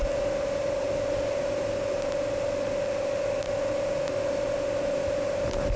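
A steady, faint, even hum-like tone over quiet room noise, with one short soft knock just after the start.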